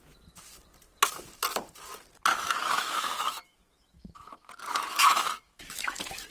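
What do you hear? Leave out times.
Hand work with wet cement mortar: scooping it from a plastic bucket and spreading and smoothing it with a wooden float, giving irregular scrapes, clicks and knocks.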